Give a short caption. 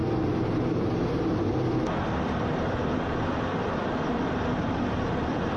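Steady cockpit noise of a fighter jet in flight: the constant rush of engine and airflow.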